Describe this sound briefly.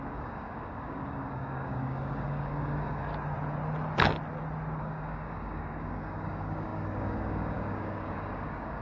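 Motor traffic passing.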